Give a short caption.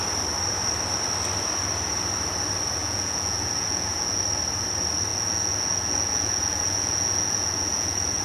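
Night insects, crickets, singing in one continuous high-pitched trill over a steady low hum.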